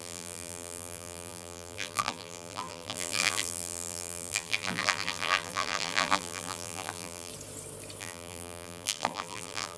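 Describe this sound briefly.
Water trickling and dripping, in irregular clusters of small splashes and pops over a steady low hum.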